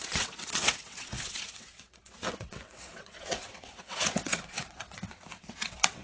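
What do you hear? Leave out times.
A cardboard Pokémon trading-card Mystery Power Box being torn open and handled: irregular tearing and crinkling of cardboard, with scattered sharp taps and scrapes.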